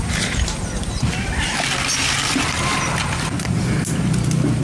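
Dry leaves and twigs crackling and rustling in a clay chulha as the fire catches, with scattered sharp clicks and a brief hiss about two seconds in, over a steady low hum.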